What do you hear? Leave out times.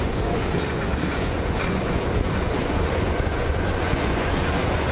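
St. Louis-built R-44 subway car running along the track, heard from on board: a steady rumble of wheels and running gear with clicking over rail joints and brief, faint high squeals from the wheels.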